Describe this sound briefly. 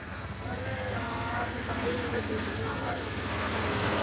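Rice milling machine (paddy huller) running with a steady low drone as milled rice pours from its outlet chute.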